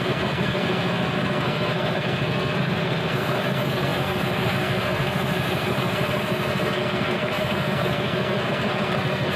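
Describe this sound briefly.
Small Ryu petrol engine running steadily while its carburettor is being adjusted.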